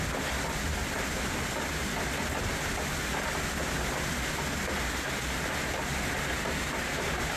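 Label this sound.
rain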